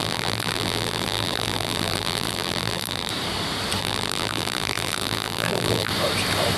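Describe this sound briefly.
Steady rushing noise of flowing river water, with scattered light clicks and knocks from handling gear, several close together in a few short clusters.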